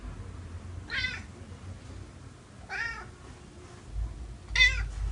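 Male Bengal cat giving three short, wavering cries about two seconds apart. It is the odd cry he makes at any touch when he is sexually aroused.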